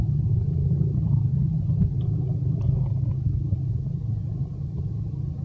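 A steady low rumble, with a few faint ticks over it.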